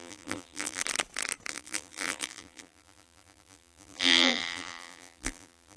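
Rustling and handling noises, like a cloth or paper being moved about, for about three seconds, then a loud short vocal exclamation that falls in pitch, like a groaning "ohh", and a single sharp click near the end.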